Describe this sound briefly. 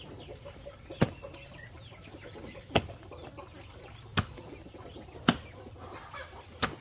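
Chickens.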